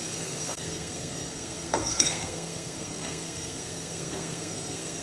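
Metal spoon clinking lightly against crockery while spooning sauce over chicken skewers, with a couple of sharper clinks about two seconds in, over a steady faint hiss.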